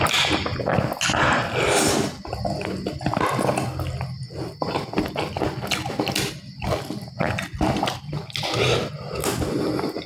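Biting and chewing crispy KFC fried chicken close to the microphone: a string of irregular crunches and crackles.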